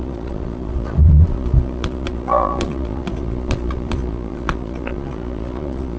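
Small parts of a spinning reel clicking and tapping as it is taken apart by hand, in scattered sharp clicks, with a heavier low thump a little over half a second in. Two brief mid-pitched sounds come in, one around the middle and one near the end.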